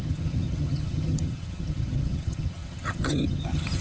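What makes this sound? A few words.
camera shutter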